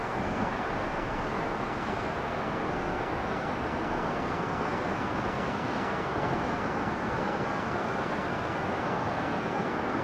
stromboli, sciara del fuego - sound of the sea
sound of the sea near the sciara del fuego, street of fire, where the lava usually goes down after eruptions